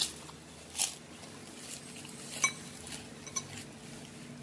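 Metal fork and spoon clinking and scraping against a ceramic soup bowl of bakso broth: a sharp clink right at the start, the loudest, then a few lighter taps, one of them ringing briefly. A steady low hum underneath.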